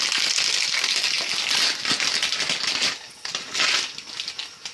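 Shiny foil packet crinkling as it is handled in the hands, loudest in the first three seconds, with one more burst of crinkling near four seconds before it dies down.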